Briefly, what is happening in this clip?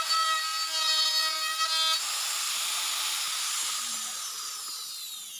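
Makita plunge router running at full speed as it cuts into a wooden cabinet door: a loud, high whine that wavers with the load.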